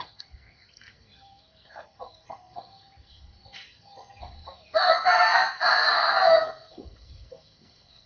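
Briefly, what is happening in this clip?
A rooster crowing several times.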